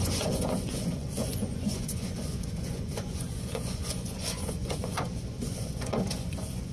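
Light metallic clicks and scrapes of a wrench working the terminal nut of a truck's battery relay as the main power cable is fastened, a few sharper clicks about five and six seconds in, over a steady low hum.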